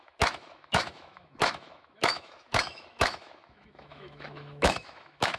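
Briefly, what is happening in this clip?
Rapid pistol fire in strings.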